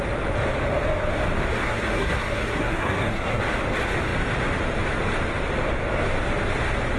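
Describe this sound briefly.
Typhoon eyewall wind and heavy rain.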